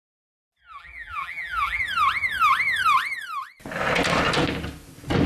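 Ambulance siren wailing quickly up and down, about twice a second, for nearly three seconds, then cut off sharply. Two loud clattering bangs follow, louder than the siren.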